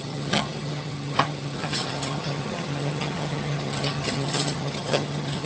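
A pot of water at a rolling boil, with a low steady hum underneath and scattered sharp clicks and light taps, several coming in a quick cluster past the middle.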